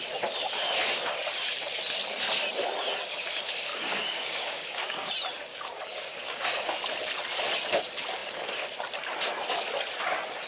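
Water splashing and sloshing as elephants drink and wade at a waterhole, with small birds chirping now and then.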